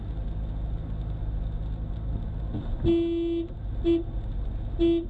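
Car horn sounding three times, one longer blast followed by two short ones, over the steady low rumble of the car's engine and tyres heard from inside the cabin.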